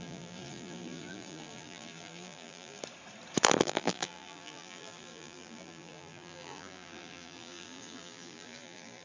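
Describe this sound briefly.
Water running steadily in a fish tank, a continuous trickling gush.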